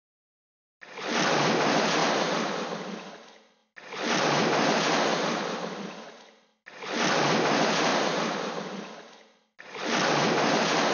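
Sea waves washing onto a shore, five even swells about three seconds apart, each coming in quickly and fading away; the first starts about half a second in.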